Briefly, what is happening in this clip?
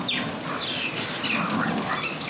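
Two dogs playing tug of war with a toy, faint.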